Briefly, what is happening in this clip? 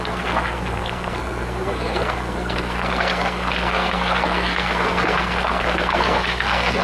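Shallow river water splashing and sloshing around a hooked chinook salmon being played in and tailed by hand. A steady low hum sits under it.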